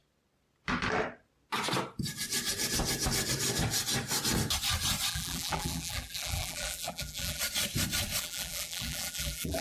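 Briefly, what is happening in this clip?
A small brass wire brush scrubs rust from the steel hilt of a bayonet in rapid back-and-forth strokes. After a brief pause, an abrasive pad is rubbed briskly along the blade.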